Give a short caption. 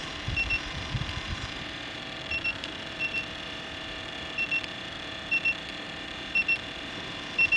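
Homemade freezer rig running with a steady hum.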